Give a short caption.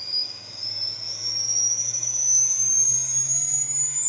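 Stepper motor accelerating under a smooth programmed ramp from a TRM SMC motion controller: a high whine climbing steadily in pitch as the step rate rises toward tens of kilohertz, with a faint low hum rising along with it.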